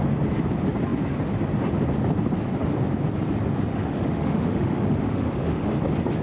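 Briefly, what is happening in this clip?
Freight train of covered wagons rolling past close by, wheels clattering and rumbling over the rail joints. It fades as the last wagon draws away.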